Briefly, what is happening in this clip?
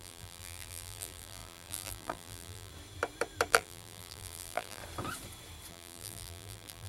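Sharp metal clicks and taps from hand tools working the speedometer drive gear off an automatic transmission's output shaft.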